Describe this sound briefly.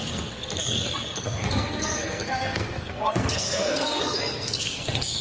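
A basketball bouncing repeatedly on a hardwood gym floor during play, with players' voices calling out on the court.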